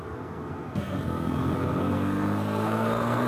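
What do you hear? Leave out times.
Motorcycle engine heard from the rider's helmet camera, with wind rush.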